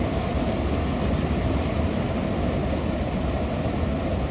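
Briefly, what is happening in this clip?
Waterfall roaring: a loud, steady rush of falling water.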